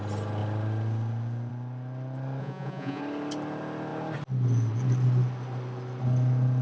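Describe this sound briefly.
The built turbocharged four-cylinder of a big-turbo Mazdaspeed6, heard from inside the cabin, pulling through the gears at part throttle, kept out of heavy boost.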